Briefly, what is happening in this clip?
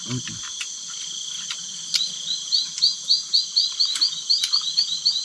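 Night-time forest chorus.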